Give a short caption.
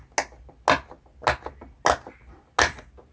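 Blue silicone unicorn-shaped pop it fidget toy having its bubbles pressed one at a time by fingers, each giving a sharp pop, about ten pops at an uneven pace.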